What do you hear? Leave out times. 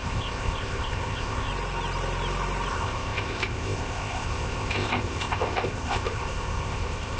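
Diesel engines of a JCB backhoe loader and a Mahindra Arjun 555 DI tractor running steadily while the backhoe digs and loads soil.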